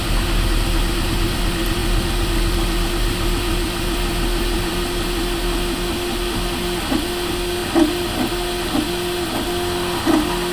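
Prusa i3 MK2S 3D printer printing while standing on concrete blocks that damp its vibration. Its stepper motors hold a steady tone over a steady hiss, and about two-thirds of the way through the tone breaks and jumps in short steps as the print head changes moves.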